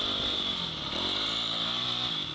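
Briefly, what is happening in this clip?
Dirt bike engine revving up and down over and over as the rider accelerates, shifts and rolls off along a rough off-road track, heard from a helmet-mounted camera over a steady hiss.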